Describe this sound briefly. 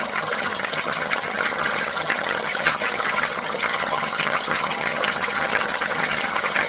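Nearly done pilaf of rice and pork simmering in broth in a small cast-iron pot, bubbling steadily with many small pops and crackles.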